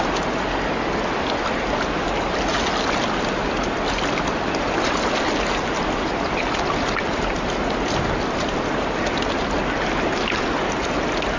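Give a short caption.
Steady trickling, lapping water, with a few faint clicks scattered through it.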